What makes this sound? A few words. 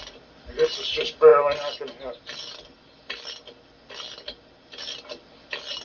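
wrench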